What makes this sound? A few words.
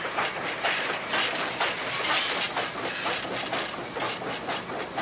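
train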